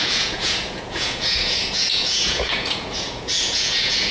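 Baileys Irish Cream poured from a bottle into a measuring spoon over a mixing bowl in several short hissing pours, with light clicks of the spoon.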